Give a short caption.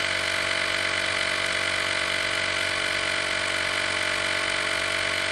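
Cordless rechargeable electric tyre inflator (portable air compressor) running steadily and loudly as it pumps air into a car tyre.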